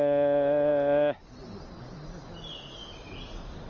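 A low voice holds one long, steady sung 'oh', the mantra chanted to calm the wild bees, and stops abruptly about a second in. Then comes a faint night-forest background with a brief insect chirp.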